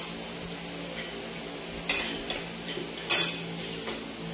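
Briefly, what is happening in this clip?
Cutlery clinking and scraping against a dish during a meal, in about eight scattered strikes.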